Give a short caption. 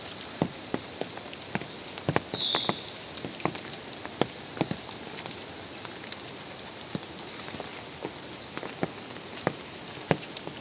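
Steady rain falling on leaves and a wet paved path, with irregular sharp taps of drops throughout.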